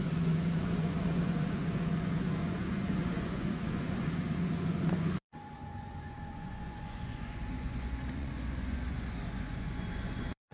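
Steady vehicle running noise with a low hum, broken off abruptly twice, about halfway and near the end; after the first break the hum is gone and a faint high tone runs through the noise.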